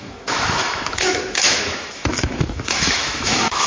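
Airsoft guns firing single shots: about five sharp cracks at uneven intervals.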